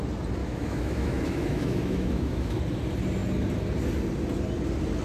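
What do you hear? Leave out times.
A vehicle's engine running, with steady road noise, deep and even.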